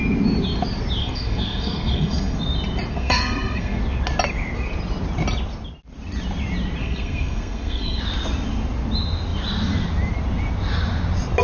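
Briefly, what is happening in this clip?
Woodland birds chirping and calling over a steady low background rumble.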